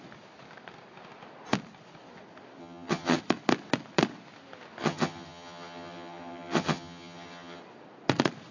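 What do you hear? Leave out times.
Aerial fireworks shells bursting in a finale barrage: sharp bangs in quick groups of two to five.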